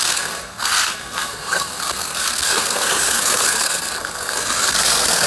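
Electric RC truck (Remo Hobby 1631 Smax) driving on asphalt on 3D-printed air-chamber tires: motor and gear whine with tire noise. It grows louder toward the end as the truck comes closer.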